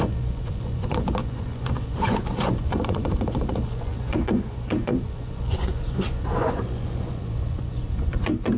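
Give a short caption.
Plastic 8-track cartridge being pushed into and worked in the slot of a 1976 Magnavox console's 8-track player: a dozen or so scattered clicks and knocks over a steady low hum. No tape plays; the owner finds the player's drive belt broken or missing.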